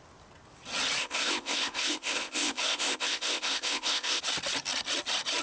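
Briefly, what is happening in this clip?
Hand saw cutting through a log in quick back-and-forth strokes, in two bouts.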